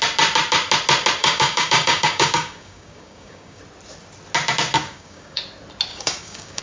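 Small glass fragrance-oil bottle shaken upside down to empty it, giving a quick, even run of clicks, about eight a second, for some two and a half seconds. Another short run comes near the middle, then a few separate clicks as the bottle is capped.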